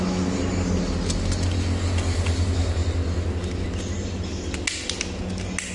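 Small plastic toy parts clicking as a toy engine body is pressed onto its plastic chassis: three sharp clicks, two close together about four and a half seconds in and one a moment later, over a steady low hum.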